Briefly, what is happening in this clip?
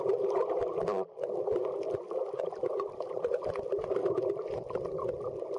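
Muffled underwater noise picked up by a camera in a waterproof housing.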